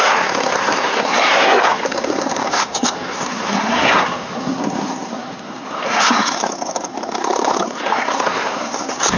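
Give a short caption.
Coloured pencil shading on paper: faint, irregular scratchy strokes, some of them longer swells.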